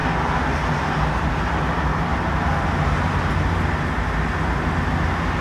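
Steady, even noise of distant road traffic with a low hum underneath, and no thunder.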